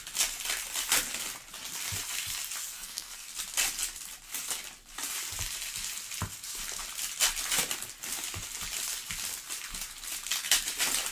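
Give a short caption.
Foil trading-card pack wrappers crinkling and tearing open in the hands, with many short sharp crackles and now and then a soft knock on the table.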